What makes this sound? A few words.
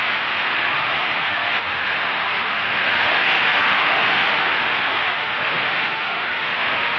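noise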